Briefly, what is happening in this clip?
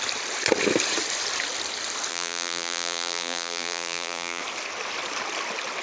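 Shallow river water running over rocks, a steady rushing and gurgling.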